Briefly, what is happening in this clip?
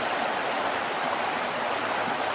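Steady wash of water churned up and rushing along behind a moving boat, an even, unbroken swish.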